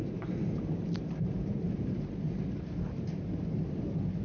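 Thunder rumbling low and continuous during a thunderstorm, with rain falling and a few sharp ticks of drops.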